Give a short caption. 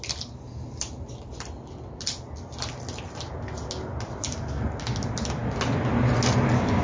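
Foil snack-bar wrapper crinkled and torn open by hand: a run of sharp crackles and clicks.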